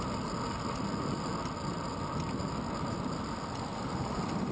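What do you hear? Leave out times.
Steady, deep rushing and rumble of wind and road vibration on a handlebar-mounted GoPro Hero 2 on a moving bicycle.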